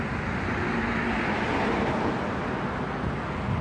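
Street traffic: a steady rush of road noise that swells and fades over a couple of seconds, as a car passes.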